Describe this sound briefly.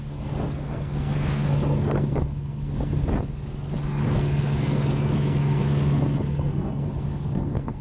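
Strong gusting wind buffeting the microphone and tossing the trees, over a steady engine drone from a boat on the river.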